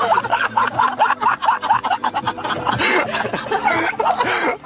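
People laughing hard, in quick repeated ha-ha pulses that stop and pick up again partway through.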